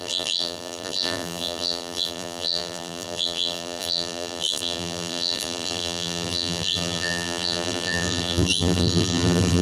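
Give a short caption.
Small birds calling around a feeder.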